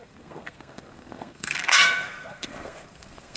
Demino, Russia, Biathlon complex - Shooting routine
Here near the Demino village biathlon complex find itself at the great river of Volga. Cross-country ski fiesta in a beautiful place for everyone. The recording depicts a warm-up shooting before biathlon competition for juniors. Just listen to those early reflections of the shots in a snow situation. It is a honey!
Recorded on Zoom H5 built-in X/Y stereo microphone by hand.
8 January, 12:00